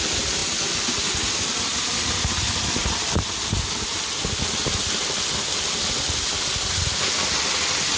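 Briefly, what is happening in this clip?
Thin waterfall falling free from a rock ledge and splashing onto the rocks and pool below: a steady hiss of falling water and spray that grows a little louder as the microphone moves in behind the falling water. A few brief taps late on.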